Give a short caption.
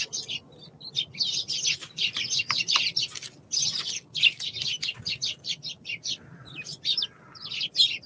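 Wild songbirds calling at a feeder: rapid clusters of short, high chirps.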